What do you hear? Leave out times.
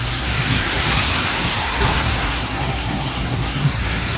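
Inside the canopy of an ELF pedal-electric velomobile moving on a wet, slushy road.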